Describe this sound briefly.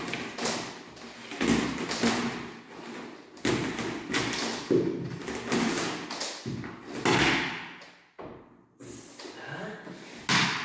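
Handling noise from a furniture cabinet: an LED lamp's cable being threaded through a drilled hole in the back panel, with rustling and scraping and repeated knocks and thumps of hands and cable against the hollow panels.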